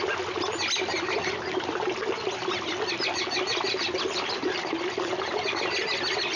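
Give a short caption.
Small pond waterfall splashing steadily, with birds chattering in many quick trilled bursts over it.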